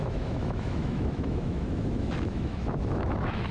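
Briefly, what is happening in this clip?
Heavy wind buffeting on the microphone of a moving motorcycle, with the bike's engine running underneath at road speed. The engine pitch shifts a little now and then with the throttle.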